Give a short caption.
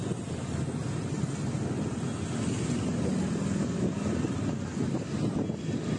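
Motorcycle running steadily while riding along a road, with wind rumble on the microphone.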